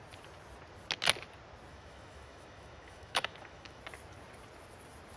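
Stones knocking against each other as they are handled and set down: a sharp double clack about a second in, another in the middle, then a few light taps.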